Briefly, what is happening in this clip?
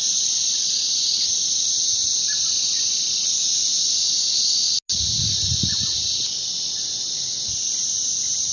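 Dense, steady chorus of insects shrilling high, with a few faint low rumbles.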